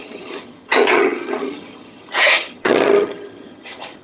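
Two sudden metallic knocks, each ringing briefly and fading, about a second in and again just before three seconds, with a short hiss between them: the bandsaw's steel frame being knocked while it is handled.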